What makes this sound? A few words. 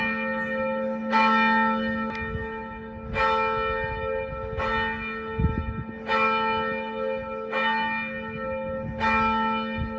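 church bell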